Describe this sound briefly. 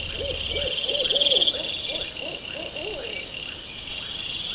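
Night insects chirping in repeating high trills.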